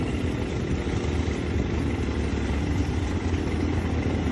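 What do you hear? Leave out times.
Quad bike (ATV) engines running steadily while riding, a continuous engine drone.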